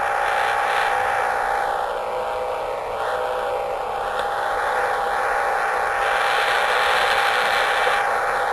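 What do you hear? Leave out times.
Radio static from a shortwave receiver listening for Jupiter's decametric radio emissions: a steady hiss with a thin, steady whistle running through it and slow, sweeping swishes.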